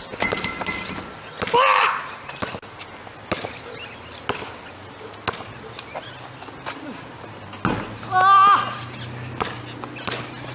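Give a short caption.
A basketball being dribbled and bounced on an outdoor asphalt court during one-on-one play.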